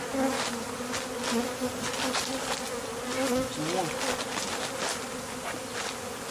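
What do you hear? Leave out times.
A large swarm of Africanized honey bees (killer bees) buzzing around their nest, a steady low hum that holds the whole time. Many short clicks and knocks are scattered through it.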